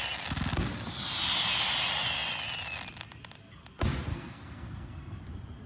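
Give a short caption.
Aerial fireworks display.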